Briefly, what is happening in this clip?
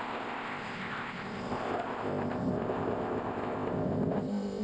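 Small FPV model aircraft's electric motor and propeller humming at a steady pitch.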